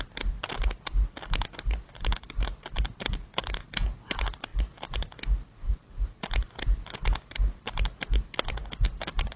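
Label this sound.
footsteps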